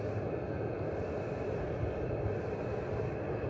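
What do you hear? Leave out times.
VEVOR 2 kW diesel air heater running in its box with the insulated lid open: a steady whir from its blower and burner with a faint steady whine.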